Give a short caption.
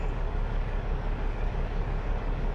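Heavy-duty Peterbilt wrecker's diesel engine running steadily while its boom lifts a load.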